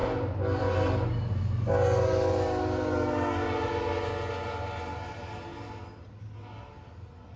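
BNSF freight locomotive's multi-tone air horn blowing as the train passes close by; the chord drops in pitch about one and a half seconds in as the lead engine goes past, then fades away, over the steady low rumble of the diesel engines. Near the end the wheels of the container cars rolling over the rails take over.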